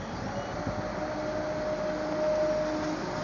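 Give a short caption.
Class 313 electric multiple unit pulling away, its traction motors whining and stepping up in pitch as it gathers speed, growing steadily louder, with a couple of sharp clunks from the wheels over the track.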